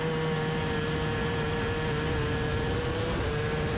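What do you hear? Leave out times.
Onboard sound of a micro sprint car's engine running hard through the laps of a dirt-oval race.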